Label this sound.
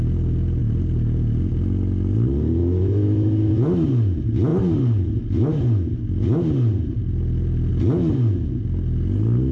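motorcycle exhaust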